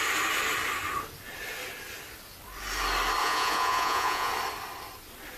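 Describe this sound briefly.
A man breathing slowly and audibly through a held standing hamstring stretch.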